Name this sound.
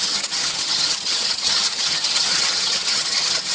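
welding arc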